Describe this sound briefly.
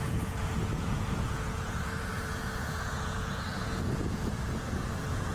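Combine harvester at work threshing rapeseed: a steady, heavy engine rumble with a constant thin whine above it.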